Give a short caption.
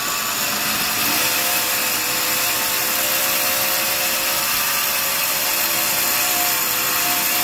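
Large sawmill band saw running steadily with a high whine, its blade working through a mahogany log.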